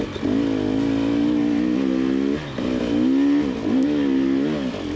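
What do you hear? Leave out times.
KTM 300 XC's two-stroke single-cylinder engine revving up and down over and over as the throttle is worked, never settling to a steady speed.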